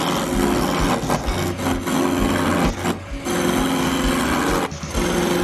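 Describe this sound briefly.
A metal turning tool cutting a spinning poplar blank on a wood lathe: a steady scraping hiss in long passes, broken by about five brief pauses when the tool comes off the wood, over the lathe's steady hum.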